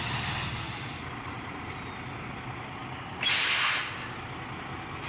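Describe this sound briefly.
Semi tractor's diesel engine running as the bobtail pulls forward in drive, swelling and easing several times as it is throttled.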